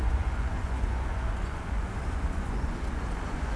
Kos, Greece, meadow
small meadow in the town. I have normalized the recording for louder sounds...
13 April 2016